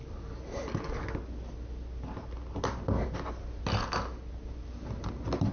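Plastic LEGO bricks clicking and clattering as hands pick them from a pile and press them onto a baseplate: a handful of sharp clicks spread out, loudest about three seconds in.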